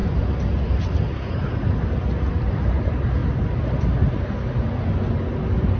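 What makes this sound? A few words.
traffic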